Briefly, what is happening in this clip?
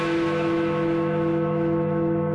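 Big Ben, the Great Bell of the Westminster clock tower, striking the hour.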